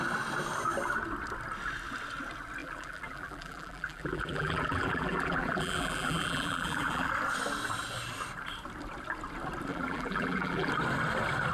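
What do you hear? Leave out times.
Scuba divers' breathing heard underwater through the camera housing.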